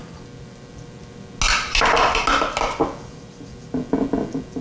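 Metal spoon clinking and scraping against a ceramic bowl and plate while scooping and plating mashed potatoes: a cluster of knocks about one and a half seconds in, then a few lighter taps near the end.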